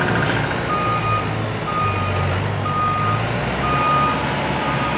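A vehicle's reversing alarm beeping on one pitch, a short beep about once a second, starting about half a second in. Under it runs a low engine rumble and general site noise.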